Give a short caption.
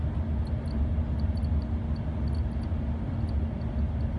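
Cabin noise inside an Embraer ERJ 145 regional jet on descent: a steady low rumble from its rear-mounted turbofan engines and the airflow, with a constant hum over it.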